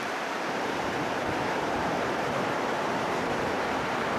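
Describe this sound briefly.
Fast river water rushing through whitewater rapids.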